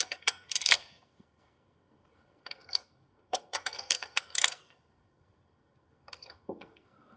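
Hand ratchet clicking in quick runs as spark plugs are tightened. There are four short bursts of clicks with brief pauses between them.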